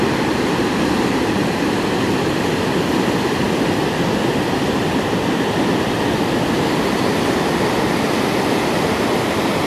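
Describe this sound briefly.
Pacific surf breaking on a sandy beach: a steady rush of waves.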